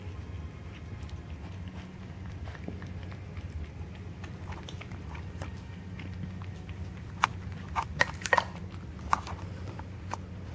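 A cat eating wet food from a small cup, giving small chewing and lip-smacking clicks, with a cluster of louder sharp clicks about seven to nine seconds in. A steady low hum runs underneath.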